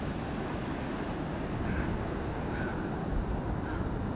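Wind buffeting the microphone over the steady wash of ocean surf breaking below, an even rushing noise with no clear single event.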